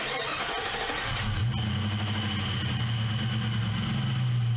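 A Chrysler 4.7-litre V8 is started: the starter cranks briefly, the engine catches about a second in, and it settles into a steady idle. A thin, steady high-pitched whine runs over the idle.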